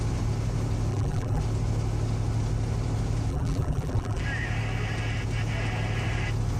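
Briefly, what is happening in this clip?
Inside the cab of a large vehicle cruising on the highway: a steady low engine hum under constant road and wind noise.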